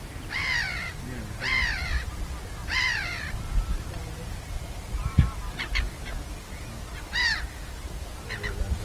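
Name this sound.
bird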